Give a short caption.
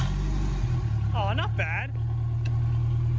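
Ford Ranger pickup engine with its muffler cut off.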